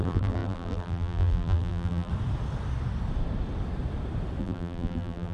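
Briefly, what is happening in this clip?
Steady wind rumble on a GoPro's microphone while riding a bicycle, with road traffic noise from the city street around it.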